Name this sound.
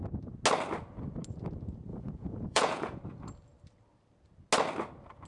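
pistol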